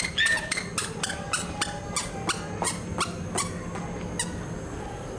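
A toddler's quick footsteps on a concrete road: a regular run of short, sharp ticks, about three a second, that stops about four seconds in.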